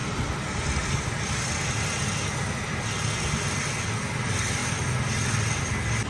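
Steady road traffic noise: a broad rumble and hiss of passing vehicles, with no single engine standing out.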